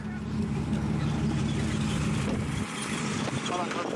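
A vehicle engine idling with a steady low hum that drops away about three seconds in.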